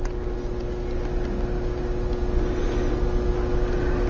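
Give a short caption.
A steady low machine hum with a constant droning tone, slowly growing a little louder, with a few light clicks and taps of small parts and tools being handled at the laptop.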